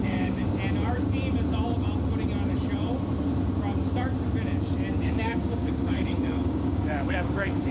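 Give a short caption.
A man talking over a steady, unbroken low engine drone.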